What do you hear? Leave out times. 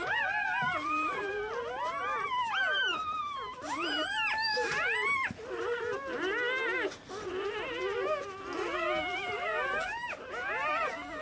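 Litter of one-day-old Finnish Lapphund puppies squeaking and whining, several high, wavering cries overlapping almost without a break.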